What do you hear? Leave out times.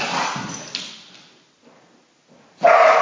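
Dogs barking during rough play between a boxer and a dachshund.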